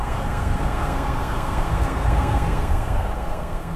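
Motorcycle running, a steady low rumble on the rider's microphone.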